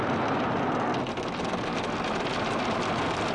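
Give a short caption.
Spinning cloth brushes and water spray of an automatic soft-touch car wash scrubbing the car, heard from inside the closed cabin: a loud, steady rush of noise that shifts in tone several times.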